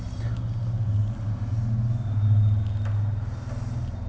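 A steady low rumble in the background, growing louder about two and a half seconds in, with a few faint ticks and soft rubbing from a cloth wiping a whiteboard.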